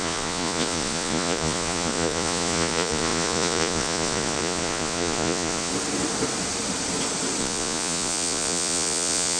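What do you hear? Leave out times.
R42 subway train pulling slowly into a station.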